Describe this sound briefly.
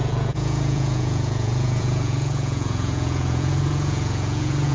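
Engine of a small key-started vehicle running steadily as it drives along.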